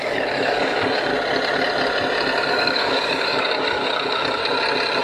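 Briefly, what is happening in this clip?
Simulated diesel engine running steadily from the RC construction models' sound modules, mixed with the whine of electric drive motors and gearboxes rising and falling as the scale CAT 963D track loader drives and works its bucket.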